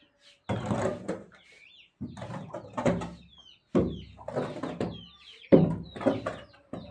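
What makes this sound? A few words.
hoe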